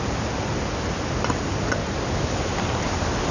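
Steady rush of stream water, with two short metallic clinks about a second and a half and one and a half seconds in, the second the louder: the lid of a metal camping pot knocking against the pot.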